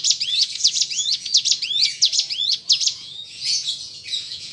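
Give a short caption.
Ciblek gunung, a prinia, singing a long, fast run of high, repeated chirps.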